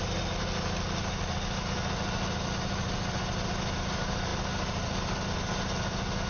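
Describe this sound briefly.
Kenworth semi-truck's diesel engine running, heard from inside the cab as a steady low drone, with a faint high whine above it.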